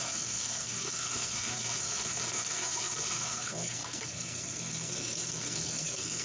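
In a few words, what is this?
water tap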